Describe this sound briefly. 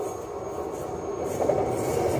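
A train coming up and running directly over a camera lying between the rails.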